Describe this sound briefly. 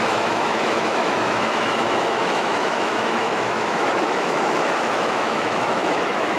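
New York City subway train moving past close by through an underground station, a loud, steady noise of wheels on rails.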